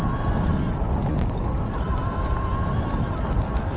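Electric bike at speed on a rough dirt trail, about 30 to 35 mph: a steady rumble of wind and tyres on the rider's microphone, with a faint steady whine above it.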